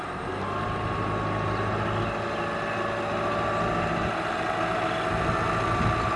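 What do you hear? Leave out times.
Kubota tractor's diesel engine running as it sits stuck in deep mud, its pitch dipping and rising a few times as the throttle changes.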